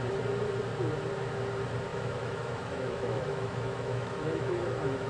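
A fan running with a steady whir and a constant hum underneath.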